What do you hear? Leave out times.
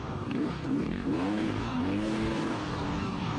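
KTM enduro dirt bike engine running under load on a trail ride, its pitch climbing and dropping again and again as the throttle is worked.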